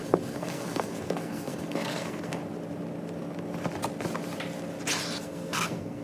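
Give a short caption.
Cardboard hot dog boxes being handled and opened on a countertop: scattered light taps, scrapes and paper rustles, with a faint steady hum behind.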